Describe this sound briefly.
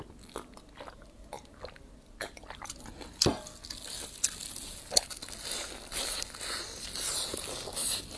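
Close-miked biting and chewing of pan-fried stuffed flatbreads (xianbing), the crisp crust crunching and crackling with each bite.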